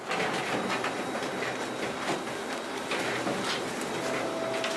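Paper rustling and crackling as sheets of a document are handled and leafed through, starting about half a second in as a run of short scratchy strokes.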